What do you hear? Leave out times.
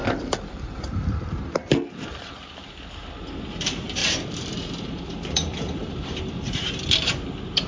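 Truck engine idling steadily.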